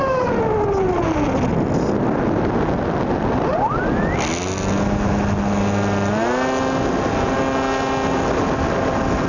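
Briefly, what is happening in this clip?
Electric RC plane's brushless motor and propeller whining as the throttle changes.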